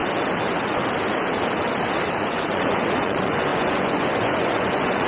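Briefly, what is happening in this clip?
Steady, even hiss.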